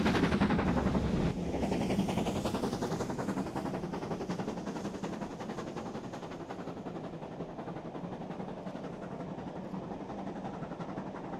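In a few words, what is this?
steam train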